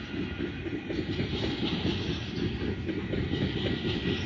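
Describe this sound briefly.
Freight train gondola cars rolling past.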